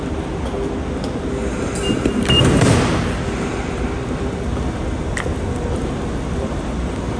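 Automatic subway ticket gate sounding a short high beep as an IC card is read, about two and a half seconds in, with two sharp clacks right after, over the steady hum of the station concourse.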